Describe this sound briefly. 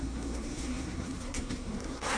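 Small wood fire crackling with a few sharp pops under a griddle of flatbread.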